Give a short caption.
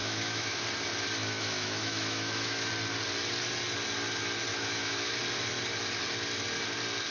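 Shoulder-mounted brush cutter running steadily with a reciprocating blade attachment, cutting weeds along a crack in asphalt.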